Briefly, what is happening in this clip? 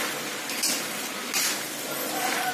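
Noodles and vegetables being stir-fried in a wok: a steady sizzle, with the spatula knocking and scraping against the pan at irregular moments, about seven sharp knocks in all.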